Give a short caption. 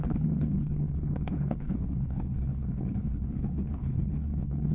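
Bicycle rolling along a tarmac path.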